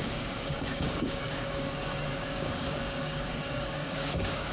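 Big Boss oil-less fryer's fan running with a steady hum, with a few light knocks from dishes being handled at the sink about a second in and a single thump near the end.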